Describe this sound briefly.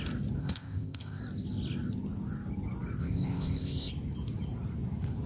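Open wetland ambience: a steady low rumble, small birds chirping, and a steady high-pitched insect trill, with a few sharp clicks as hands handle the hook and fishing line.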